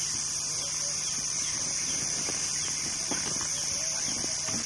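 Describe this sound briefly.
Steady high-pitched insect chorus shrilling without a break, with a few faint crackles now and then.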